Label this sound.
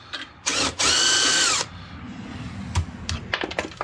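impact driver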